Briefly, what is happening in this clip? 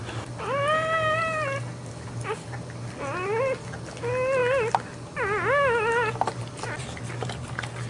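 Boxer dogs at a whelping.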